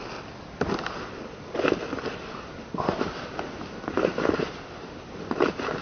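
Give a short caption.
Hands mixing and squeezing damp, crumbly groundbait in a plastic tub.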